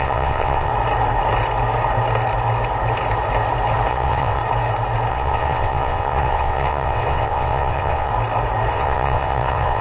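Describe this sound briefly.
Steady wind rush and road rumble from a bicycle in motion, carried through a handlebar camera mount.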